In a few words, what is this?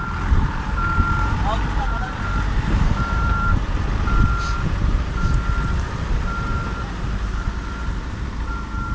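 reversing alarm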